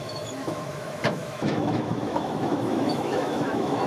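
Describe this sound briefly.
Narrow-gauge railway carriage running along the track, heard from aboard: a steady rumble of wheels with frequent clicks over the rail joints.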